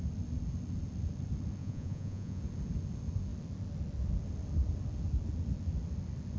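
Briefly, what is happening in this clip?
Steady low wind rumble on the microphone while an Avid light aircraft glides in with its engine at power-off, so little engine sound is heard.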